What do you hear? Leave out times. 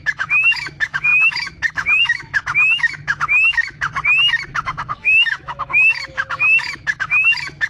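Grey francolin calling loudly.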